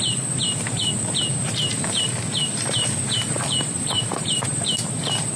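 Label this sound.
bird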